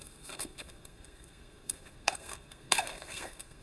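A utensil scraping and clicking faintly against the inside of a tin can as apple pieces in the pie filling are cut up. There are a few light metallic scrapes and taps, spread out over a few seconds.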